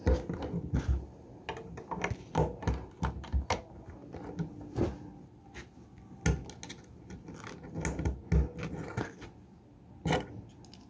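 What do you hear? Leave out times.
Plastic Lego bricks clicking as they are pressed together and handled by hand: irregular sharp clicks and short scrapes of small parts, with no steady rhythm.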